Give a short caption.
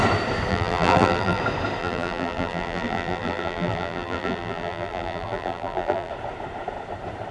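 JR Kyushu 811-series electric train starting off: a steady electrical whine while it stands.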